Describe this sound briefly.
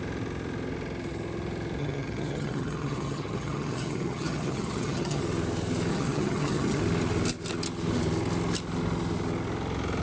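Morrison rotary lawn mower's four-stroke engine running steadily while being pushed through grass, with a knocking from inside the engine that sounds like bearing knock.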